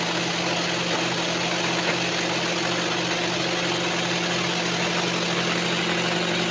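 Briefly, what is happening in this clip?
Band sawmill running.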